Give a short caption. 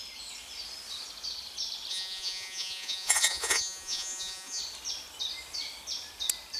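Woodland birds singing, many short high notes and trills repeating throughout.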